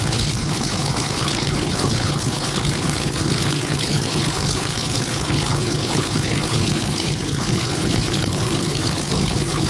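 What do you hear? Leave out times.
Hawker Hurricane's Merlin V12 piston engine idling steadily on the ground, propeller turning.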